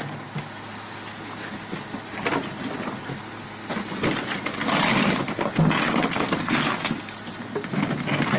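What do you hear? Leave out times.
Flood debris crunching and splintering as it is loaded into a rear-loader garbage truck.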